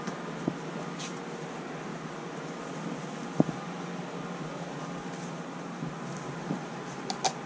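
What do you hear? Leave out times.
Hands working over a guinea pig cage: fleece liners and loose hay being brushed, pulled and shifted, with a dozen or so short clicks and knocks from handling the cage parts.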